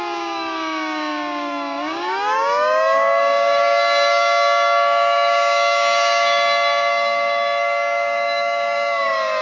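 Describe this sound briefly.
Federal Signal 2T22A dual-tone outdoor warning siren sounding the attack signal, a slow wail.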